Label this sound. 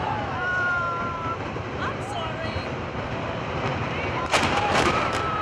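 demolition explosion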